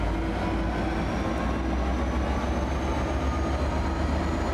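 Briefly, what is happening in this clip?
Diesel locomotive running under a steady low rumble.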